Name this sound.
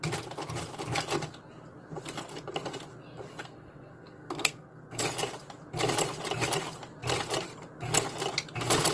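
sewing machine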